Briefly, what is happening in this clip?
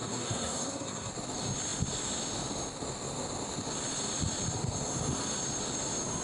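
BD-5J's small Microturbo TRS-18 turbojet running with a steady high whine over a broad rush of noise while the jet taxis.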